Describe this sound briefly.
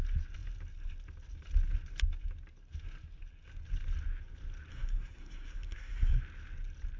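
Downhill mountain bike riding a rough trail, heard from a helmet camera: wind buffeting the microphone, tyre noise and the knocks and rattles of the bike over bumps.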